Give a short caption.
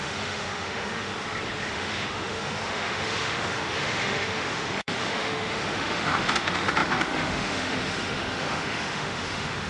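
Diesel engines of heavy earthmoving equipment running steadily: a Komatsu hydraulic excavator loading dump trucks, with the trucks' engines idling.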